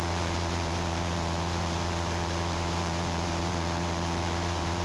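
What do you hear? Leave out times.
Cessna 172's piston engine and propeller running in flight, a steady, unchanging drone heard from a camera mounted on the wing, with the rush of wind behind it.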